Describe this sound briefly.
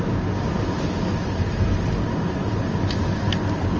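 Steady driving noise of a car heard from inside the cabin: a low engine and tyre rumble with no change in pace.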